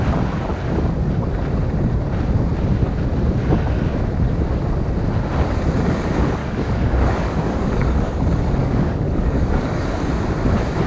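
Steady rush of wind buffeting the action camera's microphone during a ski descent, mixed with the hiss of skis gliding over groomed snow.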